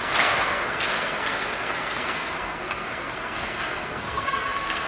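Ice hockey play in an arena: a steady rush of skates scraping the ice and rink noise, with a sharp clack of stick and puck about half a second in and a few lighter knocks soon after.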